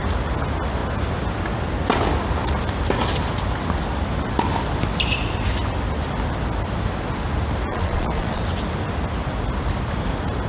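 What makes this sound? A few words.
tennis racket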